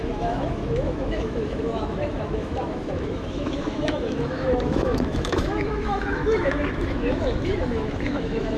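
Murmur of other people's conversation in the background, with a few sharp knocks about five seconds in as the camera is handled and moved.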